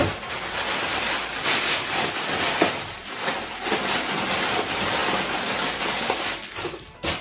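Plastic packaging and bubble wrap crinkling and rustling as it is handled and pulled out of a cardboard box, a steady dense crackle throughout with a sharper rustle near the end.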